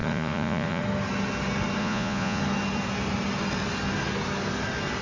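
Robot vacuum cleaner running: a steady whir with a constant low hum.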